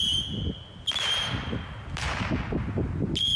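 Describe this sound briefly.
Cutting Edge Fireworks Saturn Missiles 25-shot battery firing its small whistling rockets one after another. Each shot is a short high whistle at a steady pitch.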